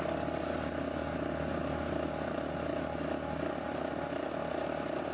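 NPK C4-C hydraulic compactor attachment on an excavator, vibrating steadily as it drives a pole into the ground, over the running carrier machine.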